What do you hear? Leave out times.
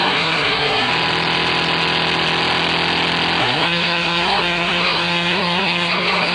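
BMW R1200RT's boxer-twin engine running at road speed under a steady haze of wind and road noise.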